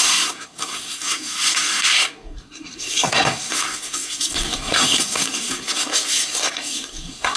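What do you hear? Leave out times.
Cardboard and paper packaging of a Motorola Razr 50 Ultra retail box handled by hand: the box sliding from its sleeve, inserts lifted out, and paper rustling and scraping, with occasional sharp taps.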